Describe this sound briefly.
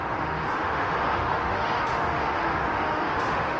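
Steady wash of distant road traffic, tyres and engines on a multi-lane highway below, with no single vehicle standing out.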